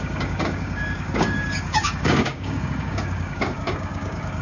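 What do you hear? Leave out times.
Wood-Mizer LT40 hydraulic sawmill running, its engine going steadily.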